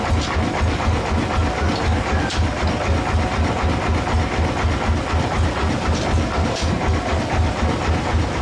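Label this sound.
engine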